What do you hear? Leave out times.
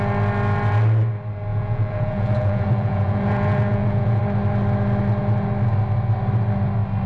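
Toyota race car's engine heard from inside the cockpit, running hard at high revs with the pitch slowly rising between gear changes.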